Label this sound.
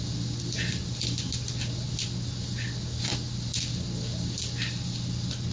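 hands handling hair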